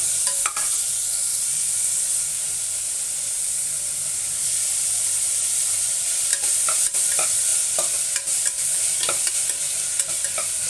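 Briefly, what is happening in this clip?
Chopped onions and curry leaves frying in hot oil in a pressure cooker.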